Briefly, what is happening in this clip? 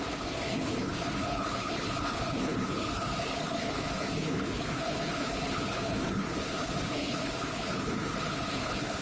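Large-format inkjet printer printing a banner: the motor-driven print-head carriage sweeps back and forth with a steady whine.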